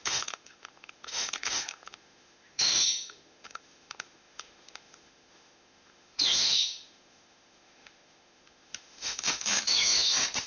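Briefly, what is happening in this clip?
Water being sprayed onto a bathing pigeon on a tile floor: several short, loud hissing bursts of spray.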